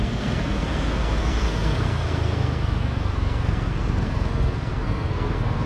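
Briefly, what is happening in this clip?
City street traffic: cars and other vehicles passing with a steady low rumble.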